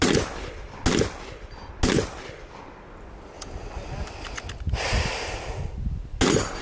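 Shotgun fired at steel targets: three loud shots about a second apart, a pause of about four seconds, then three more shots about a second apart.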